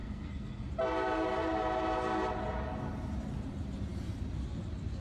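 CSX freight locomotive's air horn sounding one long blast of several tones at once, a warning at a road grade crossing. It starts about half a second in and lasts about a second and a half, over a steady low rumble.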